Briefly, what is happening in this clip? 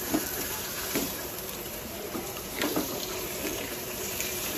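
Chicken and pork pieces cooking in their own released juices in a non-stick wok, a steady bubbling hiss, with a spatula scraping and knocking against the pan several times.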